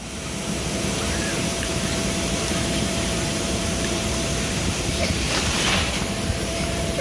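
Steady low drone of an inflatable slide's electric air blower, with a thin steady whine over it. About five seconds in comes a brief hiss as a child slides down the vinyl, and a few thumps near the end as he lands.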